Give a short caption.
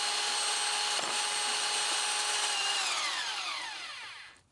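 Power drill running steadily, turning an inside pipe cutter inside a PVC pipe to cut it from within, with the blade scraping against the plastic.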